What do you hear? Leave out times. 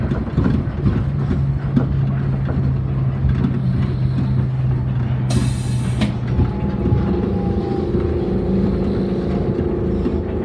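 Yamaman Yukarigaoka Line rubber-tyred people mover running along its concrete guideway, heard from the front of the car: a steady rumble.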